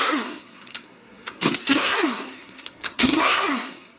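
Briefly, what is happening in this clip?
Metal parts being pulled out of a 6T45E automatic transmission's valve body by hand, with about a dozen short ringing metallic clinks and rattles spread over the stretch.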